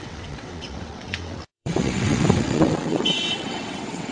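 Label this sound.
traffic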